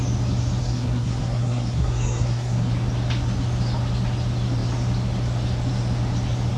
Soundscapes > Nature
Dryer, starling, red shoulder hawk and eve breezes 07/20/2022
Dryer, starling, red shoulder hawk and eve breezes
dryer, nature, red-shoulder-hawk, countryside, field-recording, starling, rural, birds, field-recordings